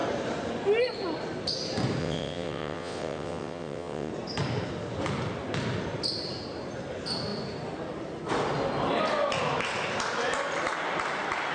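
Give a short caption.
Basketball bouncing and sneakers giving short high squeaks on a hardwood gym floor, over constant crowd chatter echoing in a large gym.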